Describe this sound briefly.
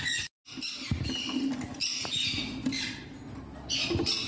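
Newly hatched turquoise green-cheeked conure chicks calling in the nest box.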